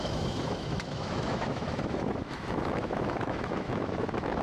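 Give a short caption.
Wooden roller coaster train rolling out onto the chain lift hill and climbing it, heard from the front seat.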